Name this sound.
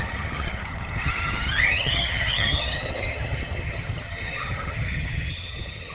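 RC car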